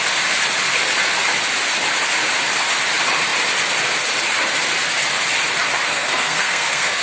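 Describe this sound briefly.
Heavy hail falling with rain, hailstones hitting the ground and surroundings in a dense, steady clatter that never lets up.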